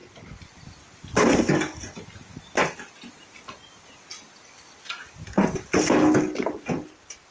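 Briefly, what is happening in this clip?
Irregular knocks and thuds of dried-mud rubble being handled and cleared by hand, in about five separate bursts with short scraping between them.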